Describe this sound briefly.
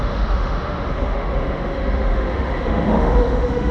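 Léman Express Régiolis electric train arriving at an underground station platform and slowing, its drive whine falling steadily in pitch as it decelerates.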